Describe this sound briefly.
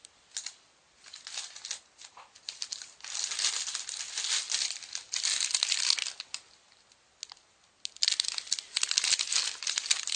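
Cellophane food wrapping crinkling and rustling as it is handled.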